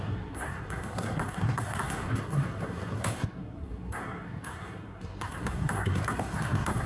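Table tennis ball clicking on paddles and table: scattered clicks at first, then coming quickly in a rally from about four and a half seconds in.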